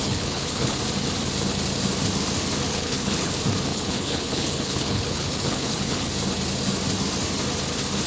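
Heavy tropical downpour: a steady, dense hiss of rain on pavement and pooled water.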